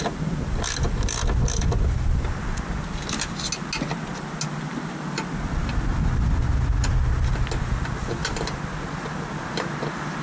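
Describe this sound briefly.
Plastic zip tie being drawn tight around car wiring, its ratchet clicking in quick runs, with small handling knocks in between.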